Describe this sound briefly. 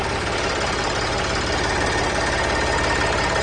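Old Massey Ferguson tractor engine idling steadily.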